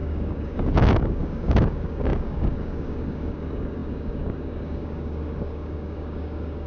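Wind noise buffeting the microphone on a moving Can-Am Spyder RT Limited three-wheeler, over the steady low drone of the running machine. Three sharp gusts hit the microphone between a half and two seconds in, the first the loudest.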